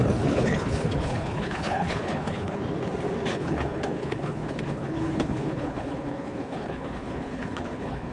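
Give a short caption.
Amtrak Coast Starlight passenger train running along the track, heard from inside the car: a steady rumble with scattered clicks and knocks from the wheels and car.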